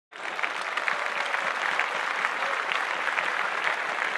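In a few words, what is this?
applause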